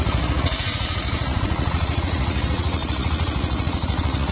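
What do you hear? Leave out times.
Engine driving a homemade circular sawmill, running steadily.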